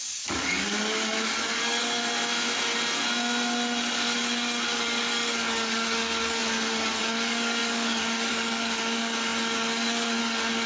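Electric mixer grinder motor starting up about half a second in and then running steadily at full speed, its small steel jar grinding chopped beetroot into a paste.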